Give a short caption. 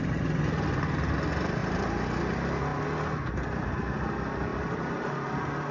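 Motorcycle engine running steadily while riding, with wind noise rushing over the microphone.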